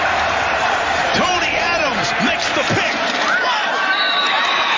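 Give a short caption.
Football field sound: overlapping shouts and calls from players and the sideline.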